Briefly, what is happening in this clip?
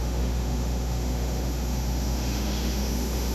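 Steady hum of a running Siemens Dimension EXL 200 clinical chemistry analyzer.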